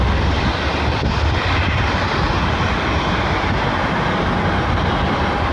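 Airliner flying over an airport, its engines heard as a steady rushing noise, with a faint whine that swells and fades about one to two seconds in. A few short low thumps sound around a second in and again near the end.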